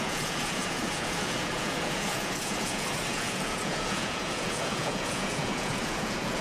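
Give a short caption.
Freightliner Class 66 diesel locomotive, with its EMD two-stroke V12 engine, passing with a container freight train.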